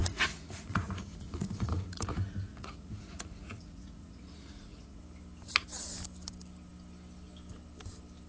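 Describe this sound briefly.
Handling noise of a handheld camera being moved along a lit aquarium: scattered clicks, knocks and rustles.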